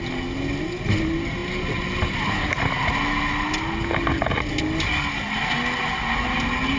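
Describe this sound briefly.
A drift car's engine heard from inside the cabin, revving up and down through a slide.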